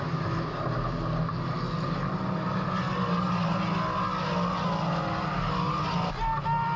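Sprint car engines running in a loud, steady drone.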